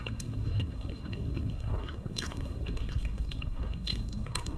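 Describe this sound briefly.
Close-miked mouth sounds of a person biting and chewing soft suki-style fish balls and fish cakes, with many small clicks throughout.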